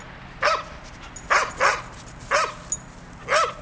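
A dog barking repeatedly, about six short barks at uneven intervals.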